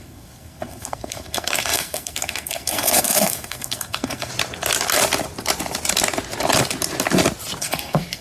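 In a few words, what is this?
plastic wrapper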